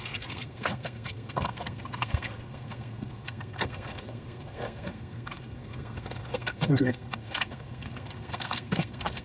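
Scattered light clicks and knocks of hands handling a portable radio's plastic case, small screws and circuit board during disassembly.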